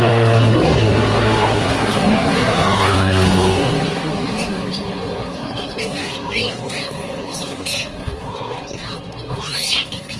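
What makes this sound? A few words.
monkey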